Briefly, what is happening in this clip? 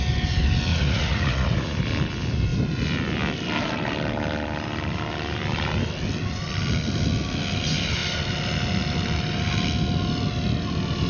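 Electric SAB Goblin 630 RC helicopter flying 3D aerobatics: a continuous whine and whirr from its motor and rotor blades that swoops up and down in pitch again and again as it manoeuvres and passes.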